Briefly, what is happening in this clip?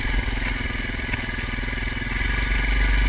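Utility ATV engine running as the quad is ridden, its note rising and falling with the throttle.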